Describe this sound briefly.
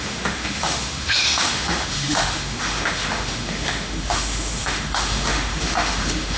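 Table tennis rally: a celluloid ball clicking back and forth off the bats and the table in a quick, irregular series of sharp clicks.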